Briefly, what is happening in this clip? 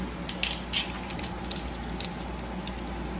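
Plastic corrugated split-loom tubing crackling and clicking as wires are handled and pushed into it, with scattered small ticks over a steady low hum.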